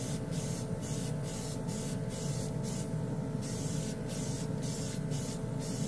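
Small portable airbrush compressor running steadily while the gravity-feed airbrush sprays in short hissing bursts, about two a second, with a longer pause about three seconds in. The compressor runs constantly rather than cutting out.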